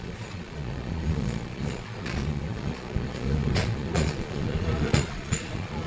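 Express passenger train running along the track: a steady low rumble with a handful of sharp clacks as the wheels pass over rail joints.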